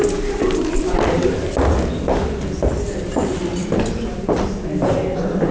berlin, rütlistraße: rütli-schule - the city, the country & me: rütli school
polling place in a classroom of the famous rütli school
the city, the country & me: february 13, 2011
Berlin, Deutschland, 13 February 2011